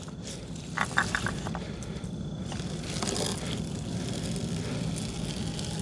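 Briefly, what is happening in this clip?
Small boat engine running steadily at low speed.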